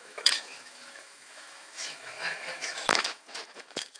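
Handling noise: a light click about half a second in and one sharp knock about three seconds in, followed by a couple of smaller clicks.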